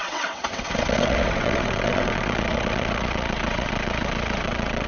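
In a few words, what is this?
diesel engine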